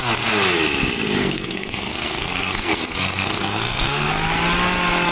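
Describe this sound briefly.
Small 25 cc two-stroke engine of a Stihl FS 76 brush cutter running. Its throttle is blipped several times.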